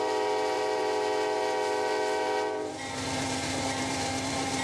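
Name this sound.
train horn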